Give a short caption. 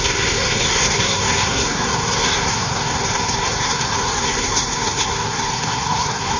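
Small single-cylinder petrol engine of a 10 HP mini power weeder running steadily as its 32-blade rotavator tills dry, cloddy soil.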